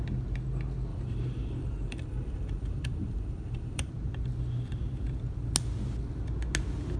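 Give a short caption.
Scattered small sharp clicks, about eight spread out, of metal tweezers and a soldering iron tip touching a PlayStation 4 controller circuit board during hand soldering, over a faint steady low hum.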